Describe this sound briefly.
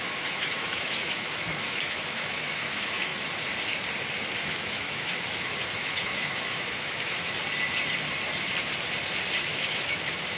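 Steady rain falling on trees, roofs and a concrete walkway: an even hiss with scattered close drop hits ticking through it.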